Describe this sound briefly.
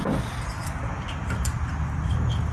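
Hand tools clinking lightly against the valve rockers during a valve-lash adjustment: scattered small metallic clicks and taps.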